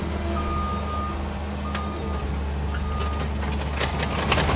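Skid steer engine running steadily while its reversing alarm beeps a few times, with some knocks and clatter near the end as it works the lawn.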